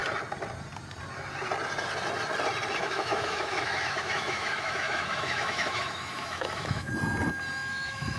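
Radio-controlled model truck's small electric motor and gears whining, with a sharp click about six and a half seconds in.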